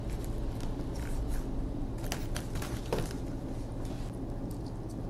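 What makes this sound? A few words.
scissors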